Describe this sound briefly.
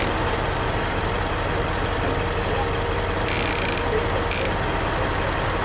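Engine idling steadily, with a few short, higher sounds over it. After a sudden cut comes a louder, steady low engine drone, heard from inside the cab of a vehicle driving along a dirt road.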